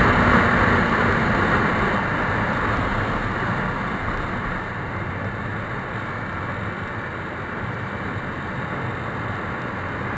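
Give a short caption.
Honda CBR250R motorcycle riding at road speed.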